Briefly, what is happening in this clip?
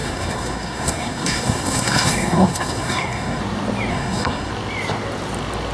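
Outdoor garden sound with scattered small bird chirps and a few sharp clicks.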